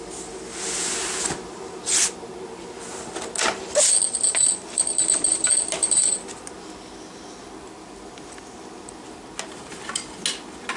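Small metal bell jingling and rattling in a quick run of shakes with a ringing tone for about two and a half seconds midway, with a few lighter clicks before and after.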